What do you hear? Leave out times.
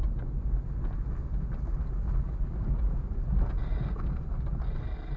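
Inside a car's cabin driving slowly over a rough, potholed dirt and gravel lane: a steady low rumble of engine and tyres, with a thin whine that comes and goes above it.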